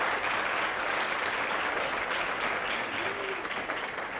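Audience applause, a roomful of people clapping together, easing off slightly toward the end.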